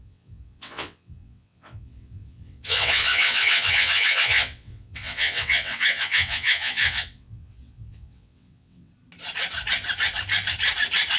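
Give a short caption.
Hand file scraping back and forth over the edges of a freshly milled metal blank, deburring it.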